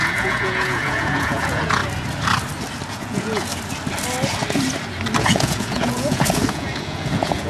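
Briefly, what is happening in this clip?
Show-jumping horse cantering on turf, its hoofbeats sounding as it goes round the course.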